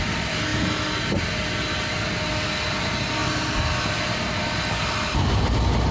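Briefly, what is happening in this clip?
Handheld leaf blower running steadily, a continuous rush of air with a faint whine, blowing dry fallen leaves.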